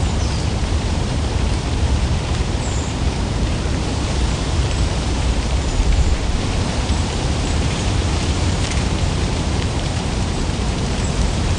Soundscapes > Nature
Wind in the trees with birds chirping in the distance. Recorded with a Rode NTG-3.